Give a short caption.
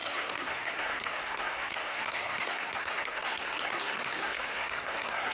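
Audience applauding.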